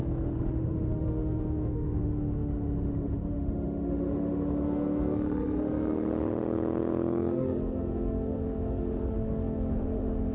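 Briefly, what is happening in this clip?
KTM 1190 Adventure R's V-twin engine running under way.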